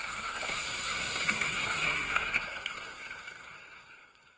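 Steady underwater rushing of water, fading away to silence near the end.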